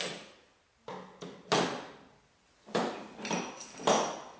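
A quick series of sharp metal knocks and clanks, about nine in under five seconds, some ringing briefly. They come from tools and parts striking a steel crankshaft and its bolted counterweights as they are dismantled.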